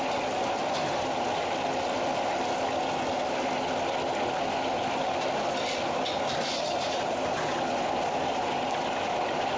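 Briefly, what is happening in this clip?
A high-powered gas wok burner running loud and steady, with beaten eggs sizzling in oil as a metal ladle stirs and scrapes them around the wok.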